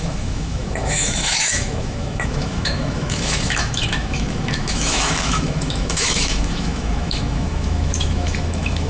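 Kitchen utensils clinking and scraping against dishes: a few separate clatters and scrapes with short clicks between them.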